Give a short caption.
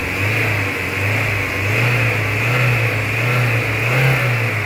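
Volkswagen AP 1.6 four-cylinder engine, warm and running on ethanol, revved by hand at the throttle linkage.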